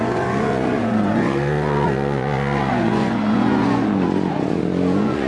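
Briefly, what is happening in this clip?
Racing ATV engine revving hard under load on a steep dirt hill climb, its pitch rising and falling several times as the throttle is worked. Spectators' voices run underneath.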